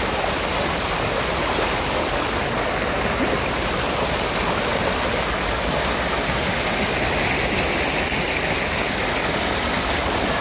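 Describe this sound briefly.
Steady rush of stream water pouring over a low weir.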